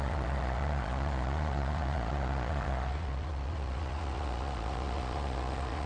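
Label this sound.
paramotor engine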